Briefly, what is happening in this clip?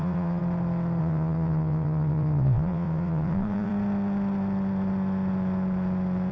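Suzuki GSX-R1000 inline-four engine running at fairly steady revs while riding through corners.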